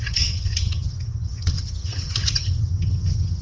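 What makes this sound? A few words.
metal parts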